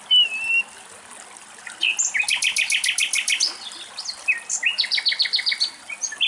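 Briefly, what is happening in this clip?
Grey plover calling.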